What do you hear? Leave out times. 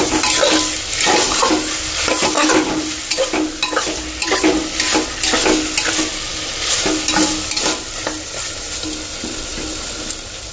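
Chicken pieces sizzling as they fry in oil and masala in an open aluminium pressure cooker.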